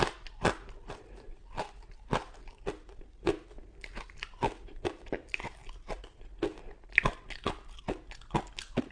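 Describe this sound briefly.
Close-miked biting and chewing of dry matcha ice chunks.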